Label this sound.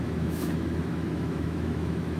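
rumble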